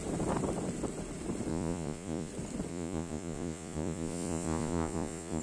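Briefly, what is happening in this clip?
Wind buffeting the microphone of a camera on a moving vehicle, a loud, gusty rumble over the vehicle's steady running noise on a wet road.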